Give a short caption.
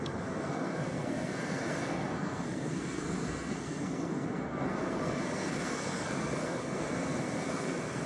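A hot-air balloon's propane burner firing in one long, steady blast.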